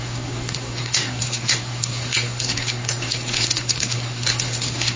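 Scattered small plastic clicks and knocks from an auxiliary contact block being handled and fitted onto the front of a magnetic contactor by hand. The two sharpest clicks come about a second in and half a second later.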